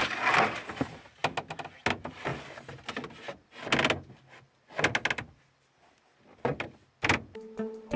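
Campervan's wooden bunk panels being slid out on their rails to form a top bunk: a loud scraping slide at the start, then a series of knocks and clatters as the panels are pushed into place.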